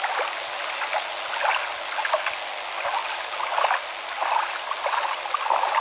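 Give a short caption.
River water flowing steadily, a continuous babbling rush with many small splashing flickers.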